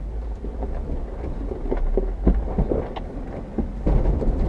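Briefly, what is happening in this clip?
Jeep Wrangler Rubicon crawling over rocks.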